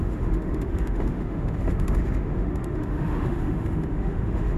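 Steady rumble of a car's engine and tyres on the road, heard from inside the moving car's cabin.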